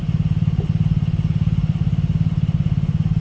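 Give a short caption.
Engines idling steadily in stopped traffic, heard from inside a car's cabin with a 150cc scooter waiting just ahead.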